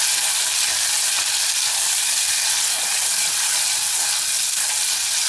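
Green masala paste sizzling steadily in hot ghee in a clay pot as it is stirred with a spatula, being sautéed to cook off its raw smell.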